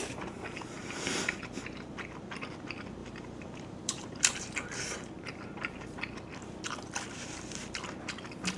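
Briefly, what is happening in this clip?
Close-up eating sounds: chewing and slurping chewy potato sujebi flakes and saury kimchi stew, with many small wet mouth clicks.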